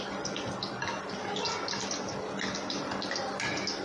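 Chilli pakoras deep-frying in oil: a faint, steady sizzle scattered with small pops and crackles.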